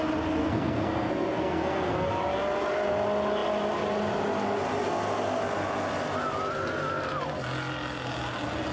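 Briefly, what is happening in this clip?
Several street stock race cars' V8 engines running at racing speed on a dirt oval: a dense, steady, loud mix of engines, their pitches wavering up and down as the cars circle and pass.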